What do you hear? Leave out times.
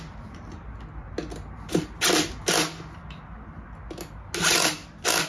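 A socket tool on an extension working the wheel nuts on a quad's front wheel hub.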